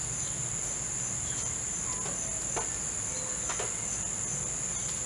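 A steady high-pitched drone, insect-like, with a few faint small clicks of fingers picking at the seal on a plastic squeeze tube.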